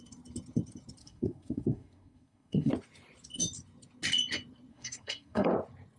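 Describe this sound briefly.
Steel chisel and pick scraping and clicking on the cast-iron body of an antique belt lacer, in short irregular strokes with gaps between them.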